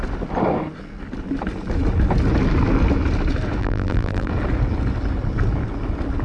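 Mountain bike rolling fast down a dry dirt trail: tyre rumble and wind rushing over the camera's microphone, with light rattling clicks from the bike. It gets louder about one and a half seconds in as speed picks up.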